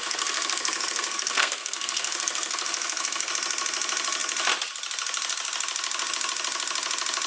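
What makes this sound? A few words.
metal shear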